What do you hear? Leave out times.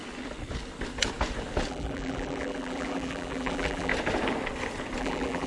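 Mountain bike rolling along a dirt trail: continuous tyre rumble and chatter with occasional sharp clicks and rattles from the bike, under a steady low hum.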